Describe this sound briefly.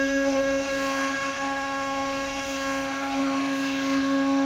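CNC wood router's high-speed spindle motor running with a steady whine, a rougher hiss layered above it.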